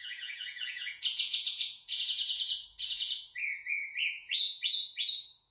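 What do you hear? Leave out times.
A caged wambi mini singing loud, clear, varied phrases of quick whistled notes, broken by short pauses.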